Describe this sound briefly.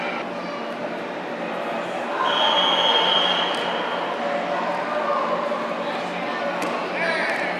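Voices calling out across a large indoor sports hall, with several high held shouts.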